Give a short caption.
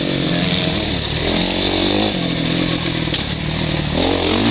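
Suzuki RM-Z450 four-stroke single-cylinder motocross engine, revving up and down over and over as the rider accelerates, shifts and backs off through the track's sections.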